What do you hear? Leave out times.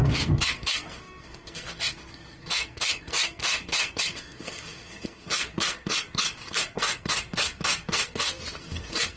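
Folded sandpaper rubbed by hand back and forth over a ball-jointed doll's pink leg core.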